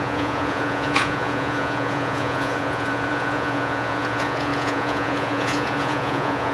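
Steady whir and hum of running workshop equipment, with one sharp click about a second in and a few faint ticks later.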